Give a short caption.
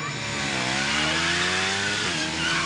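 Motorcycle engine revving.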